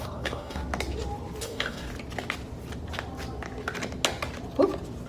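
Tarot cards being shuffled by hand: faint, irregular light clicks and rustles of the deck.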